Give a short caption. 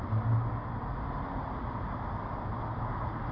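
City street traffic.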